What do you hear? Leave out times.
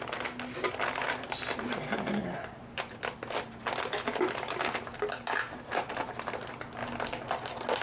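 Plastic packaging bag crinkling and rustling as it is slit open with a hobby knife, with many irregular sharp clicks and scratches.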